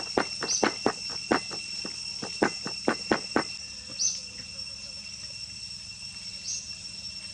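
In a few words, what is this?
knife chopping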